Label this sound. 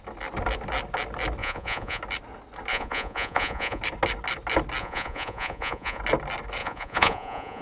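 ratchet wrench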